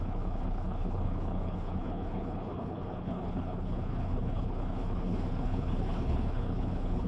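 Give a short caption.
Güleryüz Cobra GD 272 city bus engine running steadily at idle.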